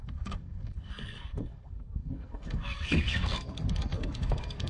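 Low rumble of wind and water against a small boat's hull. About three and a half seconds in, a spinning fishing reel clicks rapidly and evenly for over a second.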